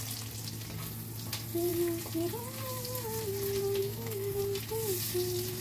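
Small dried anchovies and ginger sizzling steadily as they fry in hot oil in a wok, being crisped until crunchy. From about one and a half seconds in, a voice hums a few held notes over the sizzle.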